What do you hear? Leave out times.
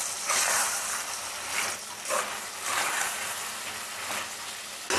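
Chicken pieces braising in spiced onion gravy in an uncovered pan, a low steady sizzling hiss with a few faint pops.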